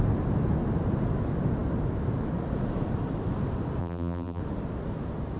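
Wind buffeting the microphone on an open shoreline: a steady low rush with no tones in it, slowly easing off.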